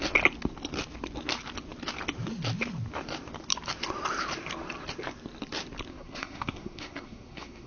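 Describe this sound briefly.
A person chewing KFC Double Down fried chicken close to the microphone, with many irregular sharp clicks from the mouth throughout.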